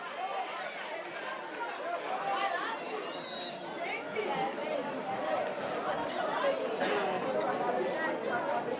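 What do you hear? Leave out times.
Spectators chattering: many voices talking over one another at once, fairly loud and steady.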